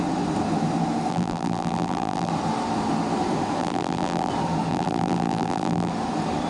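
Steady engine and road noise from inside a moving car, an even hum with no change in pitch, sped up to double speed.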